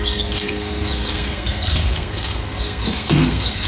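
A brood of young poultry chicks peeping: short, high chirps, each sliding downward, several a second. A single dull bump about three seconds in is the loudest sound.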